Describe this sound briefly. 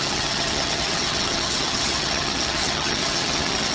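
Pressure-washer lance jetting water onto a crop sprayer's steel boom and mud-caked tyres, with the hiss of the spray over the steady drone of an engine running.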